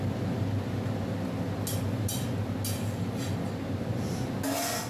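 A metal spoon stirring fish curry in a steel pan, giving a few light scrapes and then a louder metallic clink against the pan near the end, over a steady low kitchen hum.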